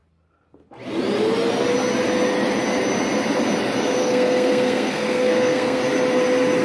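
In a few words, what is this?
carpet cleaner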